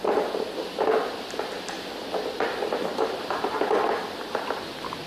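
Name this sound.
dog puzzle toy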